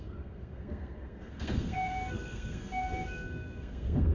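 Keikyu 1000 series train car at a station stop: a burst of air hiss with a short chime sounding twice, about a second apart, then a heavy thump about four seconds in, as the doors close.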